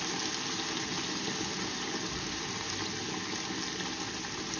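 Mutton karahi curry bubbling and sizzling in its oil in a karahi, a steady crackling hiss.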